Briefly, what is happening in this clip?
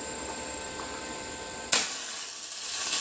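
Electric arc welding a plate onto a tractor grader blade's pin holder.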